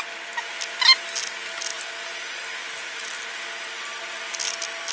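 Paper and tape being handled as a paper template is taped in place: two short squeaky, scratchy rasps about half a second and a second in, then a few faint rustles near the end, over a faint steady hum.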